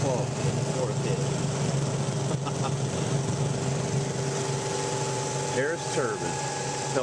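Harris Pelton-wheel hydro turbine running under the water jets of three to four nozzles: a steady machine hum and whine over the hiss of spraying water. A second, higher steady tone joins about five seconds in.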